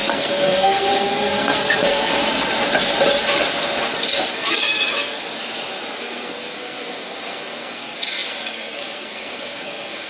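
Electric city trams running on street track, with steel wheels on rails and a steady whine from the running gear, louder through the first half. A short metallic ringing comes about four seconds in, then a quieter, steady rolling sound.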